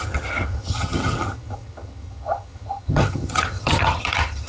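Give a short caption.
Pages of a large hardback picture book being handled and turned.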